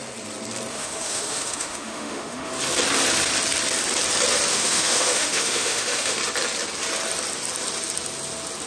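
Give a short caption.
A few handling clicks.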